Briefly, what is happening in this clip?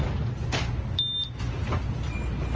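Warehouse package conveyor running with a steady low hum while boxes are unloaded from a trailer: cardboard boxes knock and thud onto the belt again and again.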